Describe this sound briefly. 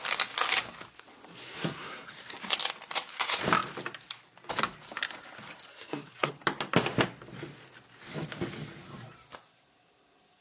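Football shoulder pads being handled while the removable inner pad liner is worked: irregular clicks, knocks and rustles of the hard plastic shell, padding and straps.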